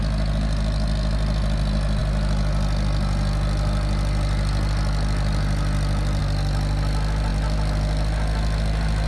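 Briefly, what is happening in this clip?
Massey Ferguson 185 tractor's four-cylinder diesel engine running steadily while working through flooded paddy mud.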